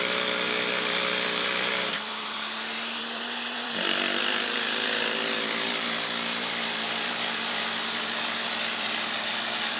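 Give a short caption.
Truck-mounted borewell drilling rig running.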